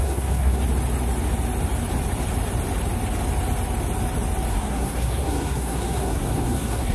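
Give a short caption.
Tractor engine running steadily while it drives a tractor-mounted wheat harvester at work, the engine's low hum mixed with the constant high hiss of the threshing and cutting machinery.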